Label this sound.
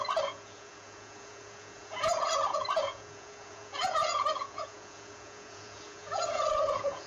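turkey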